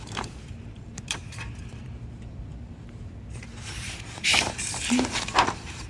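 Handling noises from a sheet of black paper being held and shifted: a few faint clicks, then two brief rustles about four and a half and five and a half seconds in, over a steady low hum.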